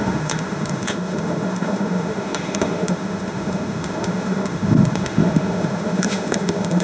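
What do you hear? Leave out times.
Wood fire burning in a rocket stove, crackling with irregular sharp pops over a faint steady low hum.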